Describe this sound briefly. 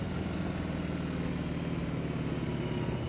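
Harley-Davidson V-twin motorcycle engine running under way.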